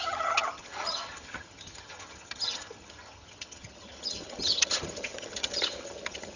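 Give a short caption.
Chickens clucking now and then, with light metallic clicks and taps from hands and a tool working on the engine's fuel filter fittings.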